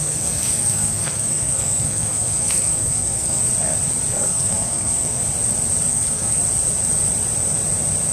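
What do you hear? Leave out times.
Steady high-pitched insect chorus droning without a break.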